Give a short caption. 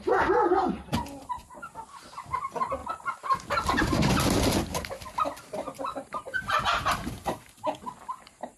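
Chickens clucking and calling on and off.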